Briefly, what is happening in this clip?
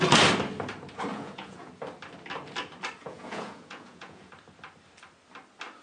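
Sheet-metal outer cover of a Russell Hobbs microwave being slid backwards and lifted off the chassis, metal scraping and clattering against metal.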